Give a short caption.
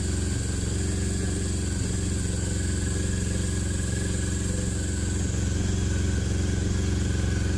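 Four-carburetor, four-cylinder motorcycle engine running steadily at about 3,000 rpm, with its carburetors hooked to a vacuum synchronizer.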